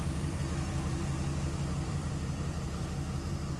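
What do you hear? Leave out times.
Hummer H1 engine idling steadily while it warms up after a cold start.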